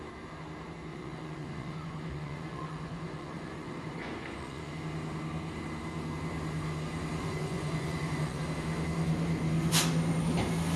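A diesel train approaching, its steady low engine hum growing louder throughout, with one sharp click about nine and a half seconds in.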